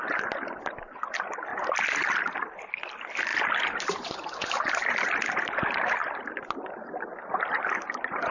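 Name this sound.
water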